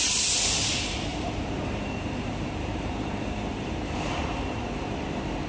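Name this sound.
diesel engine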